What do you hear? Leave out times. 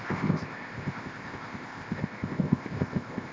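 Road noise inside a moving car, a steady rush with uneven low buffeting of wind on the microphone.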